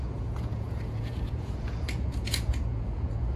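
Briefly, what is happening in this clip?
Seatbelt webbing of a child restraint being threaded around a gurney frame and cinched.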